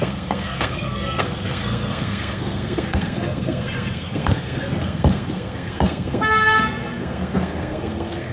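Heavy steel cleaver chopping chicken on a wooden log chopping block: several sharp, separate chops at uneven intervals. A short honk sounds about six and a half seconds in, over a steady low rumble of street noise.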